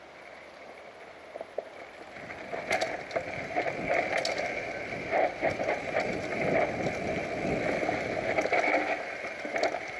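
Mountain bike riding down a dirt forest trail, heard from a camera on the bike or rider: steady tyre noise with rattling and sharp knocks over roots and bumps. Nearly quiet for the first two seconds, until the bike rolls off.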